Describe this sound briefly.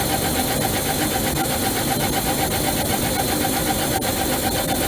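Laser engraver running as it engraves circuit tracks into a clear plastic sheet: its head sweeps rapidly back and forth, giving a steady mid-pitched whine with a quick flutter over a constant rushing noise.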